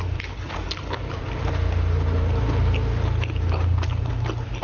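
Close-miked chewing of a mouthful of shrimp and mussel holy basil stir-fry with rice: moist smacks and many short crunchy clicks, with a low rumble for a couple of seconds in the middle.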